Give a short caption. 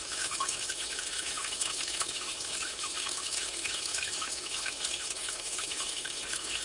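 Steady trickling and dripping of aquarium water, with fine crackles of splashing, unchanging throughout.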